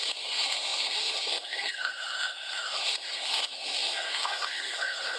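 Water jets of a ground-level plaza fountain spraying up and splashing down onto paving stones: a steady, continuous hiss. A child's high voice calls out about one and a half seconds in and again near the end.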